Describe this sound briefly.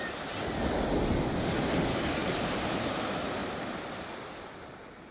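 Ocean surf.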